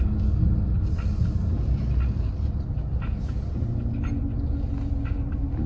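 Low, steady car-cabin rumble of engine and tyres from a car being driven slowly.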